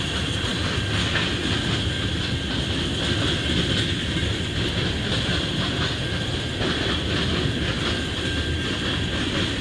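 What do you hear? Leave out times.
Long CSX freight train of tank cars rolling past, with a steady rumble of wheels on rail.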